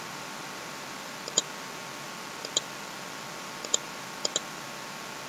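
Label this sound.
computer mouse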